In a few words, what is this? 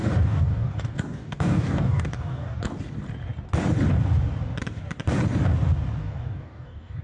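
fireworks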